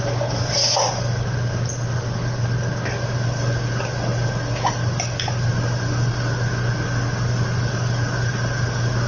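Steady low mechanical hum in a kitchen, with a brief clink about half a second in and a few faint ticks around four and a half seconds in.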